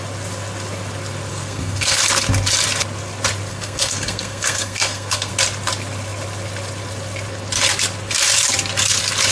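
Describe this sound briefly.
Clams in a little liquid simmering in a stainless-steel wok, a steady low bubbling hiss as they steam open.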